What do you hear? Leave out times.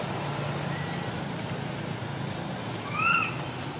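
Baby macaque crying: four short, arched squealing calls in quick succession.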